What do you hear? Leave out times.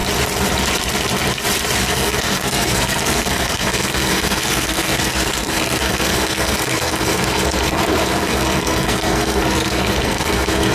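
Chicken wings frying in oil in a stainless steel pan, sizzling with a steady, dense crackle as the skin browns.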